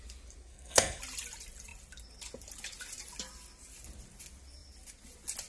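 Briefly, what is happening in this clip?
A cleaver chopping duck meat on a wooden log chopping block.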